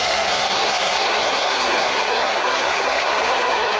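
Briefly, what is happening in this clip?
Fairchild Swearingen Metro II's Garrett TPE331 turboprops running as the aircraft taxis at close range: a steady propeller drone under a loud, high-pitched turbine whine.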